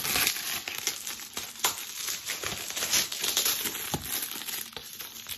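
Clear plastic wrapping being torn open and pulled off a folder by hand: a dense, continuous run of crinkling with sharp crackles.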